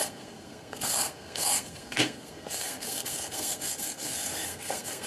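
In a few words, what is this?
charcoal drawing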